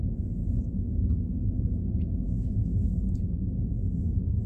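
Steady low rumble of a car's engine and tyres, heard from inside the cabin while driving slowly, with a few faint ticks.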